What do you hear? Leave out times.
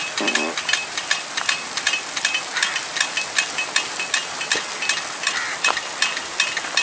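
Rain gun sprinklers running.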